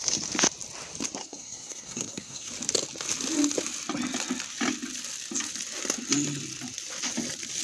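A woven plastic sack of freshly caught fish being handled on a dial scale. The sack rustles and crinkles, with many irregular light clicks and knocks.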